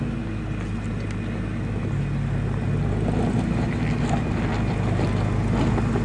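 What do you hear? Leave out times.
Lifted Nissan Xterra's 4.0 V6 engine pulling at low revs up a steep rocky climb.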